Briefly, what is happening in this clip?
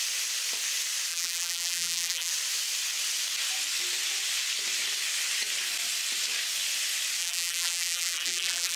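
Food frying in hot oil in a pan: a loud, steady sizzle, stirred now and then, with scattered light knocks.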